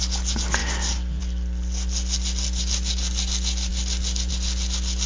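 A small brush scrubbing a circuit board wet with acetone nail polish remover to clear soldering flux: rapid, even back-and-forth rubbing strokes over a steady low hum.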